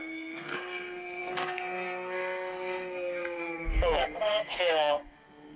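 Electric motor and propeller of a Durafly Brewster Buffalo RC warbird in flight: a faint, steady whine with a clear pitch. It cuts out suddenly shortly after a short burst of speech near the end.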